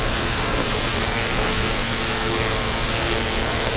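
A few faint, scattered clicks of a computer keyboard being typed on, over a steady background hiss with a faint hum.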